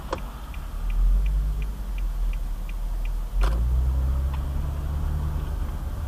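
Car's turn-signal indicator ticking about three times a second inside the cabin while the car pulls out and turns, over low engine and road rumble. A sharp knock comes just under three and a half seconds in, after which the rumble grows louder as the car moves off.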